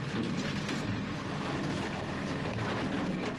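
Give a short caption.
Busy street noise: people talking in the background over traffic, with a few short knocks and clatters as things are handled and unloaded from a jeepney.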